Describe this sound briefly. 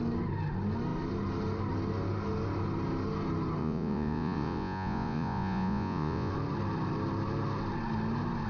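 Fox-body Ford Mustang drifting.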